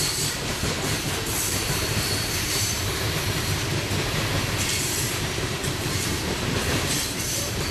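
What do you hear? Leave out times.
Hopper cars of a Union Pacific coal train rolling past at speed: a steady rumble of steel wheels on rail, with repeated clicks over rail joints and on-and-off high-pitched wheel squeal.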